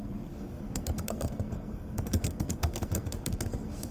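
Computer keyboard typing: a run of quick key clicks starting about a second in, with a short pause before a denser run in the second half.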